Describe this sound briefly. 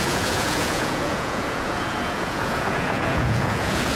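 Steady, even din of a crowd echoing in an indoor pool hall.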